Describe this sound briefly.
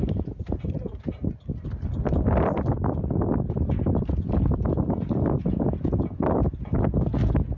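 Wind buffeting the microphone in loud, irregular gusts, mixed with scattered knocks and scuffs.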